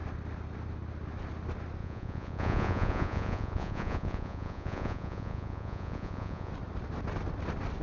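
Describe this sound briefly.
Kawasaki VN1500 V-twin engine running steadily while the motorcycle cruises along, mixed with wind rushing over the microphone.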